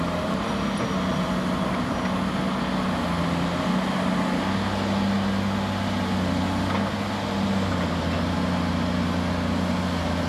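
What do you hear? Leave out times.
Heavy diesel engines of a Caterpillar 330C crawler excavator and Bell articulated dump trucks running steadily under working load as the excavator digs and loads a truck. The engine note shifts a little in pitch now and then.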